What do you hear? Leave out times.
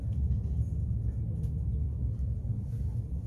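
Steady low rumble inside the passenger cabin of a Stadler ETR 350 electric multiple unit rolling slowly through a station.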